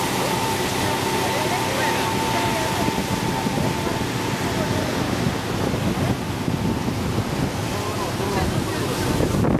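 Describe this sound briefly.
Motorboat under way: the engine running steadily under the rush of water churning in its wake, with wind buffeting the microphone.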